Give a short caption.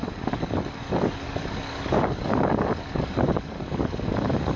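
Mack truck tractor's diesel engine running at idle under heavy wind buffeting on the microphone.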